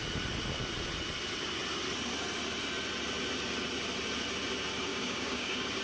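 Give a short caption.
Sawmill band saw headrig machinery running steadily, a continuous mechanical hum and hiss with no strokes or rhythm.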